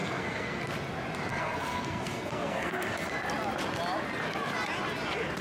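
Outdoor city ambience with distant, indistinct voices and a few sharp short knocks, the clearest near the end.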